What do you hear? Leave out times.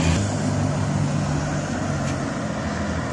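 Road vehicles driving past on a hairpin bend one after another: a pickup truck, a van.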